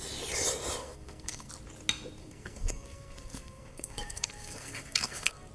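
Close-miked chewing of a spoonful of fried rice mixed with duck intestines, duck gizzard and braised beef: a short noisy mouth sound in the first second as the spoon goes in, then wet chewing with scattered small clicks.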